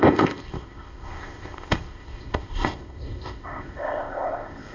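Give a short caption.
A handful of irregular sharp knocks.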